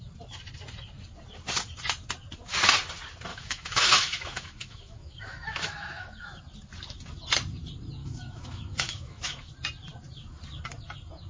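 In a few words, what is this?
bamboo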